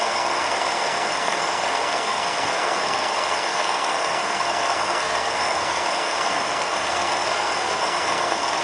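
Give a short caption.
Home-movie film projector running steadily, an even mechanical whir that does not change.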